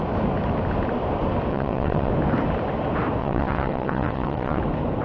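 Waterfall heard from right under the falling water: a loud, steady rush, with spray striking the microphone.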